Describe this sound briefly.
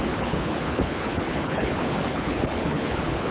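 Sea surf breaking and washing onto a beach, a steady, even rush of waves.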